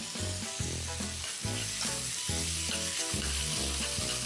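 Sliced red and yellow bell peppers and onion sizzling in butter in a frying pan, with a utensil stirring through them and scattered light scrapes and ticks.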